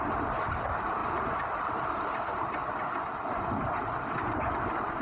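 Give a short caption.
Steady rush of wind and water around an IMOCA 60 racing yacht sailing fast through a big swell, with scattered short splashes and knocks.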